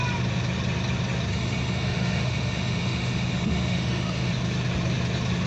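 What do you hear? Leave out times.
Scania K230UB bus's five-cylinder diesel engine running with a steady low hum, heard from inside the passenger saloon.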